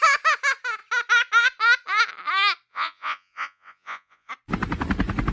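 High-pitched laughter: a quick run of 'ha-ha' syllables, about six a second, that slows and trails off about three and a half seconds in. Near the end a loud rushing noise with a tune over it starts abruptly.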